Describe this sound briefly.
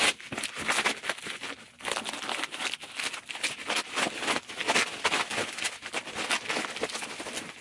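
Yellow padded paper mailer envelope and its packing tape being torn open and pulled apart by hand: a dense, irregular run of ripping, crinkling and rustling.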